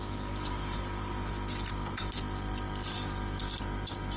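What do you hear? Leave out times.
Sharp clicks and taps of hard tablet parts being handled as the Huawei MediaPad M5's display panel is lifted from its frame.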